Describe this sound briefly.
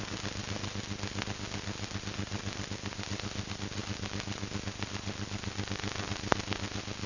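Steady hiss and a low, even hum from an old film sound track.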